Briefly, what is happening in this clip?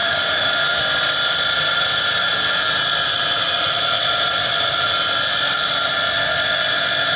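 A steady, unchanging machine drone with a constant whine, like a small motor running.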